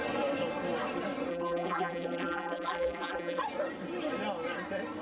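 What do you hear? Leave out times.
Indistinct chatter of many people talking at once in a room, steady throughout, with no single voice standing out.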